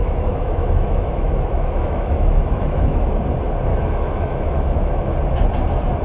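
Passenger train in motion, heard from inside the carriage: a steady rumble of wheels on rails, with a few faint ticks near the end.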